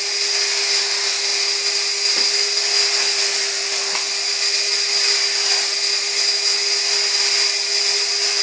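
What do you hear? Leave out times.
Numatic George wet-and-dry vacuum cleaner running with a steady motor whine over its suction rush while vacuuming carpet.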